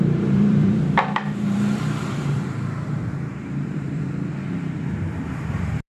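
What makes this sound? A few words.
plywood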